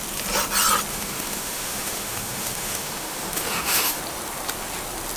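A large kitchen knife slicing through soft roasted green peppers onto a wooden cutting board: two short, wet cutting sounds about three seconds apart, with a faint click near the end and near silence in between.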